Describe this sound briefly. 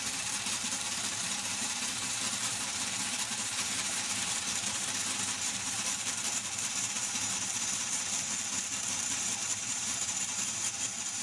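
Merkur metal construction-set model of a single-cylinder engine running.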